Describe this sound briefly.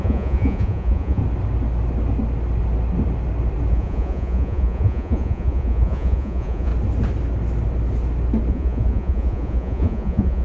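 Tokyu Oimachi Line express train running at speed, heard from inside the passenger car: a steady low rumble of wheels on rail, with a few sharp clicks here and there.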